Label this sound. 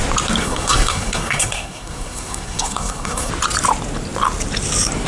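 gum chewing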